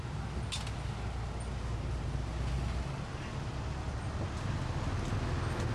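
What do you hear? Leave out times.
Steady low rumble of street traffic.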